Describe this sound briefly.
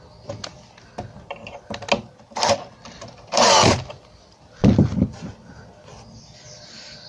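Cordless drill-driver driving long wood screws into treated softwood stair timbers, in two short runs.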